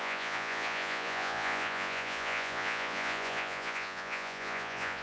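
Audience applauding steadily, many hands clapping together, easing off a little near the end.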